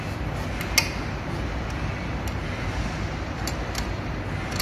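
Several light clicks as a retaining nut is handled and turned by hand onto an electric scooter's charging port, the loudest about half a second in, over a steady low background rumble.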